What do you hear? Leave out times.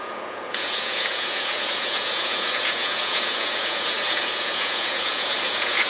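Steady hiss from a kinetic feather-box sculpture's mechanism running, with a few faint clicks.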